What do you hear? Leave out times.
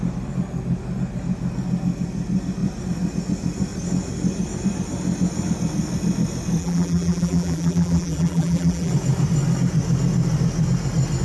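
Boat engine running at low speed: a steady, pulsing low rumble.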